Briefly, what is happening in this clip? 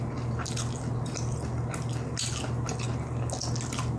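Close-miked chewing of crunchy fried food: many short crisp crunches and wet mouth clicks, irregular and close together, over a steady low hum.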